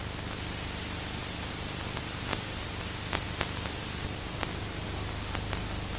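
Steady hiss with a faint low hum and a few scattered soft clicks: the noise of a blank stretch of VHS videotape between recordings.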